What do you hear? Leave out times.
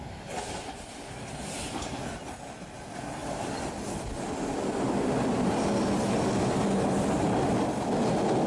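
MBTA Orange Line subway train rolling past close by along the platform.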